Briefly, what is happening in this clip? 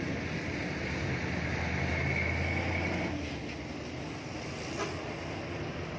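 Street traffic.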